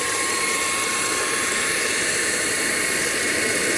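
Tefal Air Force 360 Light Aqua cordless stick vacuum running steadily with a high whine, its roller-brush head sucking up white powder from a hard marble floor.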